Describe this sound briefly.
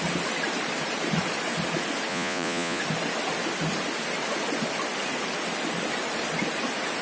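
Steady rushing water noise.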